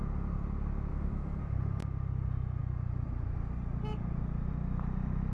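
Bajaj Dominar 400's single-cylinder engine running steadily as the motorcycle is ridden, with wind and road rush. There is a sharp click about one and a half seconds in and a short beep about three and a half seconds in.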